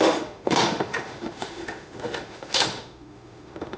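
Cardboard box being handled and opened by hand: a few sharp knocks and clicks of the cardboard, with scraping between them.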